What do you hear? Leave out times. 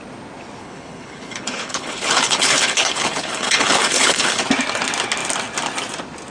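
Crinkling rustle of a plastic zip-top bag of beads being handled.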